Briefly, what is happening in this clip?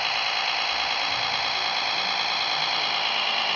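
Electric drive motor and gearbox of a radio-controlled model tractor whining steadily as it pulls a cultivator through sand.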